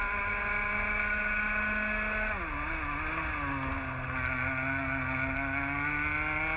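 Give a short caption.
Racing kart's 125cc two-stroke TAG engine at full racing pace, heard onboard: the engine note climbs steadily down each straight.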